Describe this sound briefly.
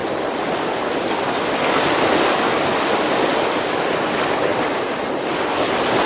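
Small waves breaking and washing up a sandy beach: a steady hiss of surf that swells as each wave breaks.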